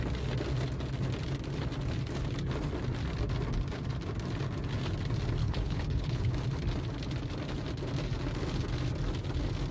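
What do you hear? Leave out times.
Rain hitting a car's roof and windscreen, heard from inside the moving car, over a steady low rumble of the engine and tyres on the wet road.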